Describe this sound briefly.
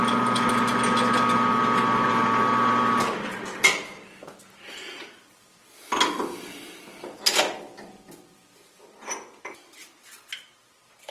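Metalworking machine spindle running steadily at 400 RPM, drilling a steel tractor axle housing.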